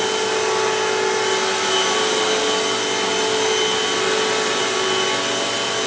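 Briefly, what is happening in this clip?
Hoover WindTunnel Max upright vacuum cleaner running continuously, a steady motor whine over rushing air.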